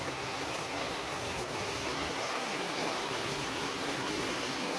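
Heavy rain pouring down, a steady, loud hiss.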